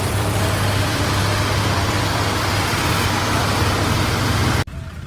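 Antique steel-wheeled tractor engine running steadily and loudly, with a deep low hum. It cuts off abruptly about four and a half seconds in, giving way to much quieter outdoor sound.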